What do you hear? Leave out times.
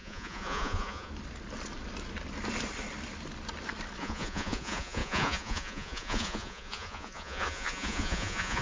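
Mountain bike riding down a dirt trail: the tyres roll over the ground and the bike clatters with frequent knocks and rattles over a steady rumble.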